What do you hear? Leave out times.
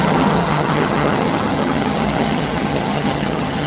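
Steady low hum of a vehicle engine idling.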